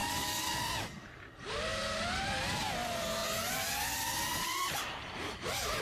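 Brushless motors and propellers of a 4S 5-inch FPV freestyle quadcopter, recorded on its onboard camera: a whine that rises and falls in pitch with the throttle. It nearly drops away about a second in, climbs steadily again, and wavers quickly up and down near the end.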